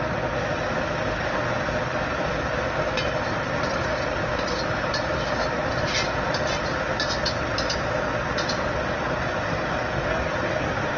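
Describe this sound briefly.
Steady roar of commercial kitchen equipment, with a metal ladle clinking and scraping against a steel wok and mesh strainer as fried onion and garlic are drained and stirred.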